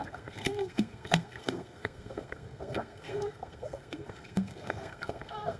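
Five-week-old Weimaraner puppy paddling in a pool: irregular small splashes and drips of water, with a few short, squeaky whimpers from the puppy.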